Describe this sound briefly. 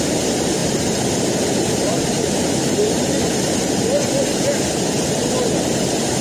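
Small waterfall on a mountain stream pouring into a rock pool: a steady rushing of water.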